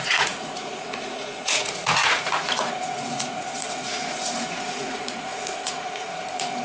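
Hands handling strips of double-sided tape on a hardboard backing board: scattered small clicks and short rustles, the loudest cluster about one and a half seconds in.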